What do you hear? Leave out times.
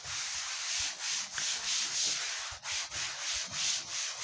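Chalkboard being wiped with a board duster.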